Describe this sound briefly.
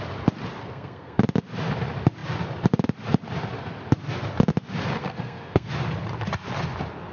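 Daytime fireworks display.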